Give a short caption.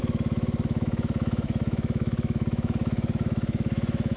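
Dirt bike engine running steadily under way on a trail.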